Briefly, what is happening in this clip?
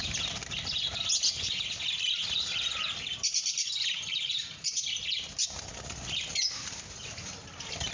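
A flock of budgerigars chirping and chattering continuously in high, busy warbles, with a few brief sharp knocks among them.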